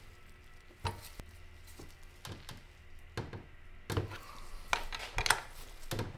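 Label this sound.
wrench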